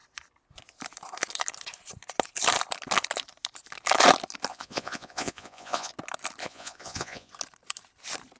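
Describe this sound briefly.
Baseball card pack wrapper being torn open and crinkled, with the cards rustling as they are pulled out.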